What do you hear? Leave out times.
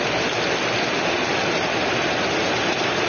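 Steady heavy rain, an even hiss of falling water with no let-up or thunder.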